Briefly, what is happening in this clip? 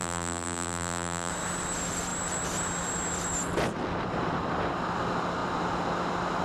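Steady rush of wind and electric pusher-motor and propeller noise picked up by the onboard camera of a Skyhunter RC plane in flight.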